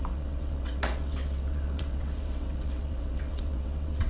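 A steady low hum under faint clicks and rustles of hands picking apart grilled chicken and rice on a table, with a soft bump about four seconds in.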